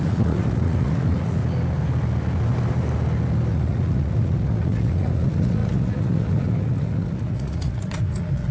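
Off-road 4x4's engine running under way on a rough dirt track, a steady low drone heard from inside the cab. A few sharp knocks or rattles come near the end.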